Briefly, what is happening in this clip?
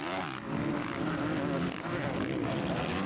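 450-class motocross bike engines racing, revving up and down in overlapping waves as riders accelerate and shift around the track.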